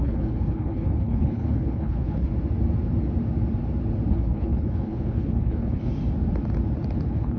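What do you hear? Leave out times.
Steady, dense low rush of water spray jetting against the underside of a Hokuriku Shinkansen train to clear packed snow.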